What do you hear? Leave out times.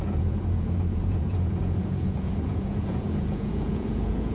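Cabin noise inside a moving Scania K250UB city bus: a steady low diesel engine drone with road noise, swelling and easing as the bus drives.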